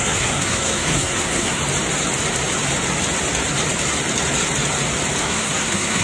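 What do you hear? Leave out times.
Heavy rain falling steadily.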